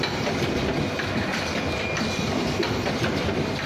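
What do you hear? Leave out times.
CY XD8001 automatic cup mask machine running: a steady, dense mechanical clatter.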